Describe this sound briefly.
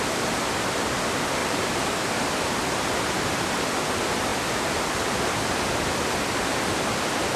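Joren Falls, a waterfall plunging into its plunge pool, making a steady, dense rush of falling water.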